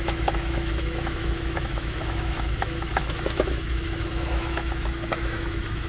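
Car engine idling steadily, with scattered light clicks and knocks from plugs and fittings being handled.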